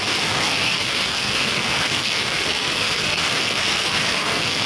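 A steady, even rushing hiss with no distinct knocks, clanks or tones.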